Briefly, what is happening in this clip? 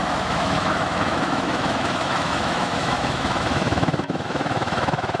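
Bell Boeing MV-22 Osprey tiltrotor in helicopter mode, its two big proprotors beating with a rapid, steady throb.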